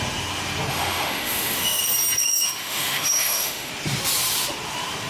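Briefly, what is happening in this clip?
Automated window-profile machining centre running: a steady mechanical noise broken by about seven short, loud hissing bursts.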